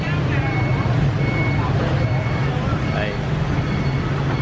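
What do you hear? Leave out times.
Street traffic with a steady low engine rumble, and people talking in the background.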